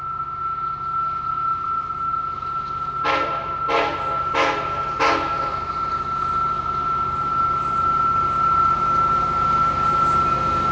A train is passing by in the small town of Wuadley in the Wirikuta Desert (Mexico, State of San Luis Potosi SLP). Train horn and railway vibration at the beginning (recorded by the contact microphone).
Sound recorded by a MS setup Schoeps mixed with a contact microphone
Microphone CCM41+CCM8
Contact Microphone Aquarian H2aXLR
Sound Devices 744T recorder
MS is encoded in STEREO Left-Right and mixed with the Contact Microphone
recorded in july 2012
Ranchito de Coronados, S.L.P., Mexico